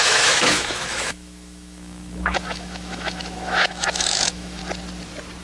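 Foley effect of rocks played back: a loud gravelly scraping rush for nearly two seconds, then scattered small clicks and rattles, over a steady electrical hum.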